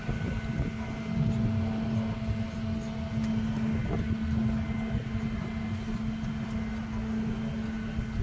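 A vehicle engine idling steadily, with a constant hum over a low rumble.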